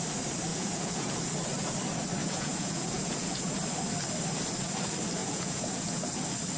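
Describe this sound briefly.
Steady high-pitched hiss, with a few faint clicks.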